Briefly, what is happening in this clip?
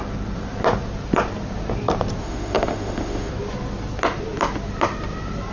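Bubbles of a large silicone pop-it fidget board being pressed one at a time, giving about nine sharp pops in loose groups.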